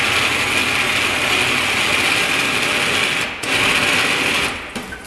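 A 12-volt ATV winch motor runs steadily under load, hauling a wheelchair up a steep plywood ramp. It stops for a moment about three seconds in, runs again for about a second, then stops.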